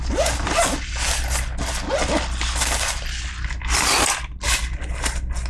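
Rustling and crinkling of a nylon first aid kit bag and the plastic-wrapped packets inside as hands open and handle it, in a string of short rustles with a louder one about four seconds in.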